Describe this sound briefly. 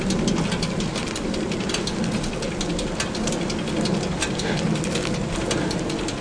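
Bicycle in motion: steady tyre and road noise with dense rattling, ticking clicks throughout and a faint low hum under it.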